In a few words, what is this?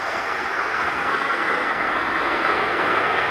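jet airliner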